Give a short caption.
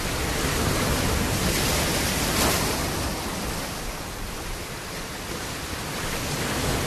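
Sea waves washing in.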